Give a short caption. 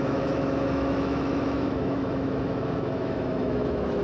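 Diesel engine of a Solaris Urbino 15 city bus idling steadily.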